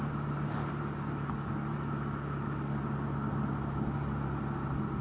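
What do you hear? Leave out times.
Car engine running steadily under road and tyre noise while driving along a country road.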